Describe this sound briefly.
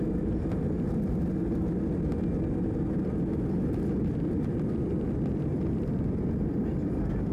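Airbus A319 jet engines running at takeoff thrust, heard inside the cabin over the wing as a steady, loud, deep noise through the takeoff roll and liftoff.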